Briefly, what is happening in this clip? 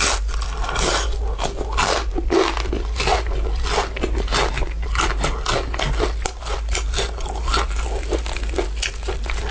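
Close-up crunching and chewing of a crispy breaded fried chicken cutlet, with many sharp, irregular crunches as the crumb coating is bitten and chewed.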